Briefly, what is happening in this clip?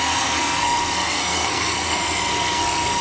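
Homemade band sawmill running with its blade cutting through a golden-teak beam.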